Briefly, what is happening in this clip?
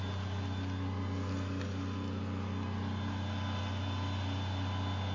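Mini track loader's engine running steadily at high throttle while it drags a heavy load on a rope.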